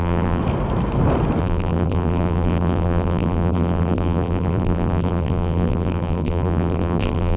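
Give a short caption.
Steady rush of wind over a bicycle-mounted camera's microphone, mixed with tyre and road noise from riding along a cycle lane.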